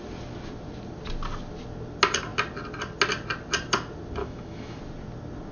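A quick run of light, sharp clicks and taps from the hard plastic and metal parts of a Caliburn Nerf blaster being handled during maintenance. A few come about half a second in, and a dense cluster about one and a half seconds in.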